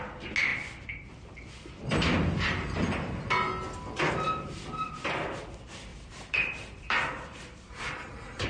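Dumpsters played as percussion instruments: about a dozen irregular struck-metal hits and thuds, several leaving a short ringing tone.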